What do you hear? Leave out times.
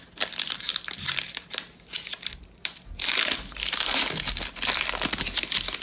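Foil trading-card pack being crinkled and torn open by hand: crackling wrapper throughout.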